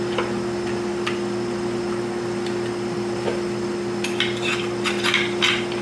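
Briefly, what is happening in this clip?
Light clicks and knocks of a muffler being pressed and shifted against an old Craftsman chainsaw's housing while it is tried for fit; the muffler is the wrong one for this saw.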